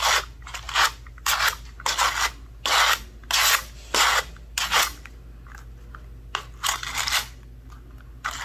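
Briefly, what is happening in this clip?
Two wire-bristled pet slicker brushes hand-carding Samoyed fur, one brush stroked across the other so the bristles rake through the fibres.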